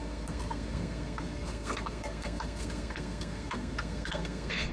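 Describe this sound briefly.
Scattered light clicks and knocks of the wooden table bowl, a zelkova slab on turned wooden feet, being handled and shifted on a workbench.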